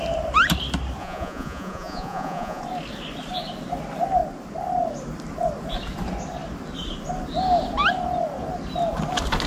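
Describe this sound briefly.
Doves cooing in repeated short phrases, with scattered higher chirps from other birds.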